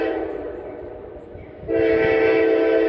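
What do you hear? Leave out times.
Nathan K5LA five-chime air horn on a Norfolk Southern AC44C6M locomotive blowing for the crossing.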